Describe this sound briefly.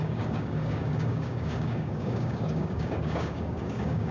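Small mine train running through a rock tunnel: a steady low motor hum from the locomotive, with the wagons rattling and knocking on the narrow-gauge rails.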